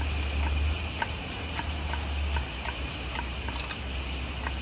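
Hand-pump oil can clicking faintly about twice a second as oil is squirted onto the dry camshafts. A steady insect drone and a low hum run underneath.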